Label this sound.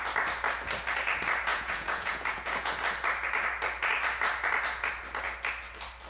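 clapping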